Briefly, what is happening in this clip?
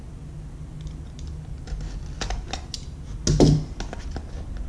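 A small cardboard box being opened by hand: scattered clicks and scrapes.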